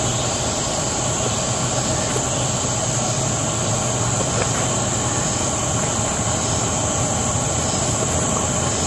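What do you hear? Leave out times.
A steady, high-pitched chorus of insects, unbroken and even in level.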